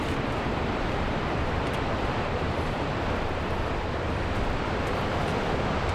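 Steady rush of wind buffeting the microphone, mixed with surf breaking on sea-cliff rocks.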